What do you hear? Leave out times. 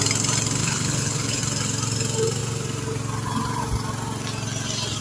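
Walk-behind tractor engine of a homemade trike running steadily, growing fainter.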